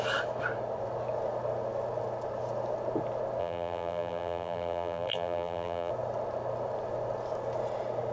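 A short sip of carbonated water from a plastic cup right at the start, over a steady low background hum. A single sharp click about four and a half seconds in.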